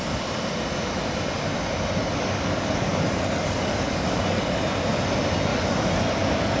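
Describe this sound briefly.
Electric locomotive bringing a regional train slowly into a station, a steady hum and rumble that grows a little louder as it nears.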